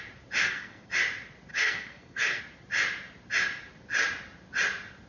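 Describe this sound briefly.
Kapalabhati breathing.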